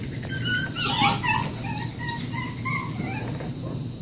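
A litter of young puppies squeaking and yipping as they play, a string of short high whimpers, busiest in the middle.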